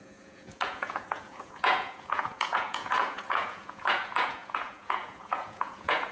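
Metal spoon stirring fluffy slime and shaving cream in a glass bowl: irregular clinks and scrapes against the glass, several a second, starting about half a second in.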